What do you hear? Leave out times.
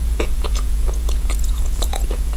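Close-miked chewing and crunching of dry edible clay chunks dipped in a soft clay paste: scattered crisp crackles and small bites.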